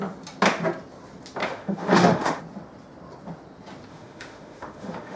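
Hard plastic knocks and clatter from a plastic storage tote and its lid being lifted and shifted: a few separate sharp knocks, with a longer rattle about two seconds in and fainter knocks near the end.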